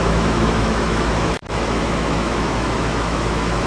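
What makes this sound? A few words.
fan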